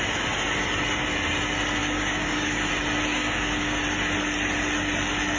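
Steady fan-like hum from running equipment, with one constant low tone held throughout.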